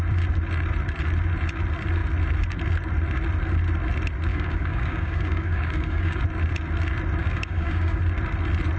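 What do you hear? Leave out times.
Bicycle riding along a paved path, heard through a GoPro Hero 2 clamped to the seat post: a loud, steady low rumble of wind and road vibration, with frequent small clicks and knocks.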